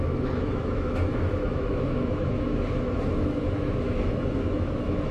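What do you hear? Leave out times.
Steady low drone of a passenger ship's machinery, with several steady hums, over the sizzle of oil frying in a large steel wok. A few light clinks of a metal spatula on the wok come through.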